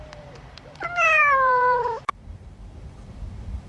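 A cat meows once: a single drawn-out meow lasting about a second that falls slightly in pitch, followed by a short click.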